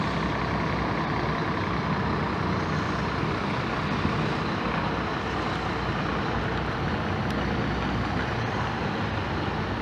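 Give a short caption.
A bus's diesel engine running steadily, an even low rumble with no sharp events.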